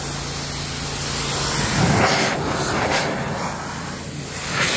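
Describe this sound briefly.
Forced-air car-drying blower running through a flexible hose, its air blast hissing as the nozzle is swept over wet paint and glass. The blast rises and falls in loudness over a steady motor hum.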